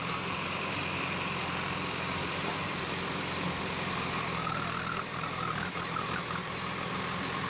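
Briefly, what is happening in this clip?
JCB 3DX backhoe loader's diesel engine running steadily at close range, with its hydraulics working the backhoe arm.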